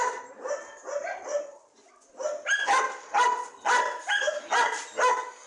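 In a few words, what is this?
dog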